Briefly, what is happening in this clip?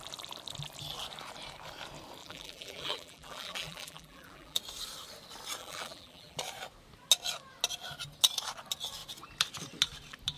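Stingray curry simmering in a kadai with a steady sizzle.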